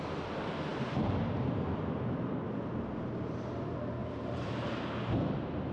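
Ice hockey play in a rink: a steady low rumble and hum with skate blades scraping the ice, and two heavy thuds, one about a second in and one near the end.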